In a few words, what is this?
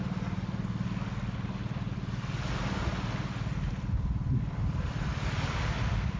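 ocean waves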